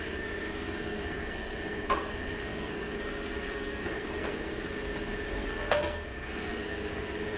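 Metal transmission parts clinking twice, about two seconds in and again about five and a half seconds in, as a drum and hub are worked out of a Ford AOD automatic transmission case. A steady machine hum runs underneath.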